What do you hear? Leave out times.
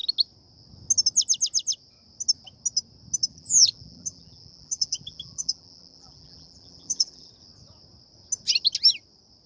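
European goldfinches calling: scattered bright chirps and quick twittering, with a few rapid trilled series, over a steady high-pitched drone.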